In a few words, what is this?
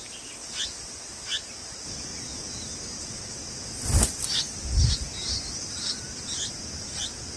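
insects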